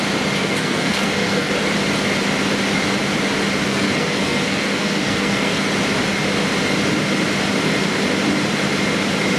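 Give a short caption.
Steady cabin noise inside a Boeing 777-200ER taxiing after landing: idling jet engines and cabin air conditioning make a constant hum with a few steady whining tones.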